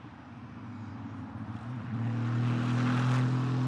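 Aston Martin Vantage GT race car approaching at speed on a circuit, its engine note holding a steady pitch and growing louder over the first three seconds as it nears and draws level with the microphone.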